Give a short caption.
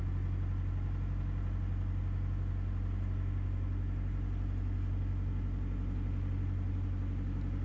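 Narrowboat's diesel engine running steadily at cruising speed, a constant low throb.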